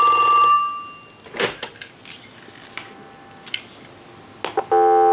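Telephone bell ringing on a ring cycle, stopping about half a second in. Then come several plastic clacks and clicks as the handset is lifted off the hookswitch. About four and a half seconds in, a steady dial tone starts from the receiver, heard through an amplified pickup.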